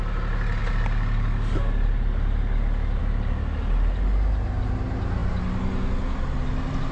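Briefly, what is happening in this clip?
Heavy-duty tow truck's diesel engine pulling away and accelerating, heard from inside the cab, its pitch climbing and dropping in steps as it works up through the gears. Road noise and knocks and rattles from the cab build as the truck gets up to speed.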